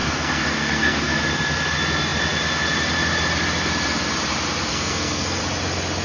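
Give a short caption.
Underfloor diesel engines of a Class 166 Turbo diesel multiple unit running steadily as the train pulls out and draws away.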